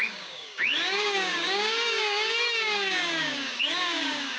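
Electric hand planer (700-watt Powerhouse) switched on: a short burst, then the motor whines up to speed about a second in. Its pitch dips and rises as it is pushed over a board, while the blades barely bite into the wood. Near the end it revs briefly, then winds down as it is switched off.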